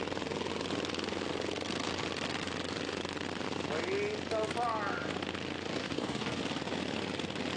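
Several racing lawn mower engines running at speed, a fast, even stream of engine firing pulses; these GP class engines are governed to 3,650 rpm. A faint voice comes through about halfway in.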